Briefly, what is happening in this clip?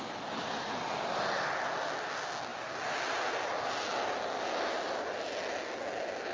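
The twin J79 turbojets of an F-4EJ Kai Phantom II running as the jet taxis past at speed.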